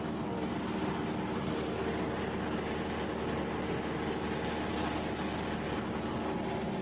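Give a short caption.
Steady drone of a light propeller plane's engine and propeller heard from inside the cabin in flight, with a hum of several steady low tones under a rush of noise. It begins a moment in and holds unchanged.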